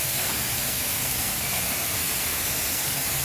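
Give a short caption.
High-pressure jets of an automatic touchless car wash spraying water and foam onto a car: a steady hiss of spray hitting the bodywork.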